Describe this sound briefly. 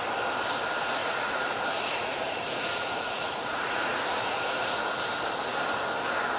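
Single-engine F-35A's turbofan running steadily on the ground: a steady high whine over a constant rushing roar, with no change in pitch or power.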